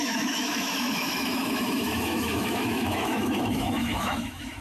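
Sukhoi Su-30MKM fighter's twin turbofan engines roaring loudly as the jet flies low on its landing approach with gear down. The roar falls off sharply near the end.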